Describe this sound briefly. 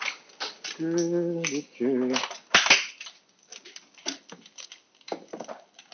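Kitchen handling clatter: a bamboo cutting board knocked down onto a glass induction hob and a lidded frying pan moved about, a run of irregular knocks, clacks and scrapes.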